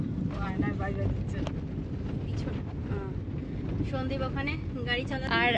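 Wind on the microphone: a steady low rumble, with faint voices talking in the background and louder speech near the end.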